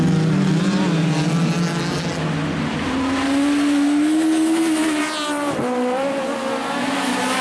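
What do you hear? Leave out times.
Rallycross cars' engines revving hard, their pitch repeatedly climbing and falling as they change gear and lift off through the corners, with several cars passing in turn.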